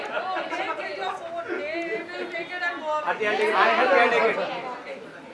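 Several people talking over one another in indistinct chatter, loudest about four seconds in and fading near the end.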